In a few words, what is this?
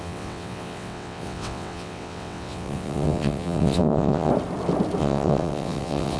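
thunderstorm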